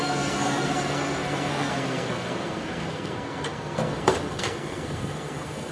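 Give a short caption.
Alstom Citadis electric tram pulling into a stop and braking to a halt.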